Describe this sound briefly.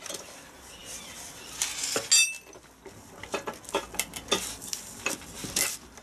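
Metal clinks, knocks and scraping as a Land Rover R380 gearbox casing is rocked and lifted off its gear shafts.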